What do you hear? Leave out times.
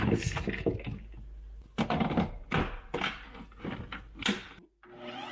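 Ninja Creami ice cream maker processing a frozen pint: its motor runs with loud, irregular knocking and clattering as the spinning blade shaves into the frozen block.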